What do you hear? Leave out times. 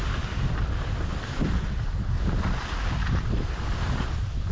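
Wind buffeting the microphone: an uneven, gusting low rumble over a steady hiss.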